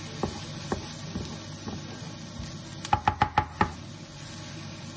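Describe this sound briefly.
Diced onions sizzling in olive oil in a frying pan, stirred with a wooden spoon that knocks against the pan: a few single knocks.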